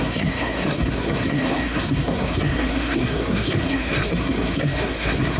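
Model English beam engine running on its first run: a regular puff about twice a second from the cylinder, with light clicking from the valve gear and linkages, over a steady hiss.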